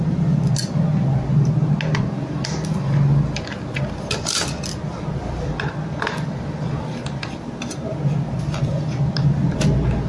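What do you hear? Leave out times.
Precision screwdriver backing the screws out of a hard drive's logic board: scattered small metallic clicks and ticks as the bit seats and turns and the screws come loose. A steady low hum runs underneath.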